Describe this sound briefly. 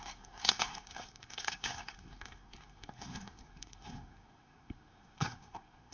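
Hands mixing and stretching old slime.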